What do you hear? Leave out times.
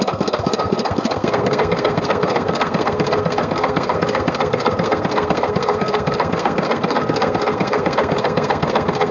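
Kubota Universe KND6C single-cylinder stationary diesel engine running steadily with an even, rapid firing beat.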